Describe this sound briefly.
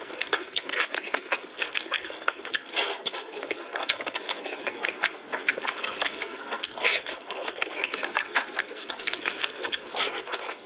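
Close-miked eating of mutton curry and rice by hand: continuous wet chewing and lip-smacking, with fingers squelching through gravy and rice between mouthfuls.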